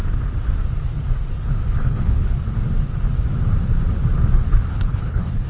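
Strong wind buffeting the camera's microphone: a continuous, gusting low rumble.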